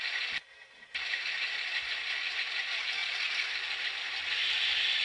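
Model railroad freight cars and locomotive rolling along the track: a steady mechanical rattle of small wheels on rail and the model's gear drive. It cuts out briefly about half a second in and grows a little louder about two-thirds of the way through.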